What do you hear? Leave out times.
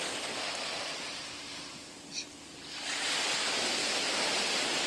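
Surf washing up a sandy beach.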